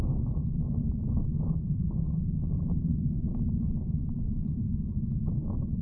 lake Kertuoja, Lithuania, paracord drone
20 meters long paracord between the trees .contact microphones capturing the drone